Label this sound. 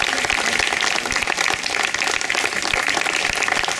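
applause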